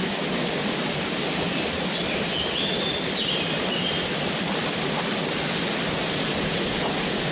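Steady outdoor ambient noise, an even hiss, with a faint short high-pitched bird call about two and a half seconds in.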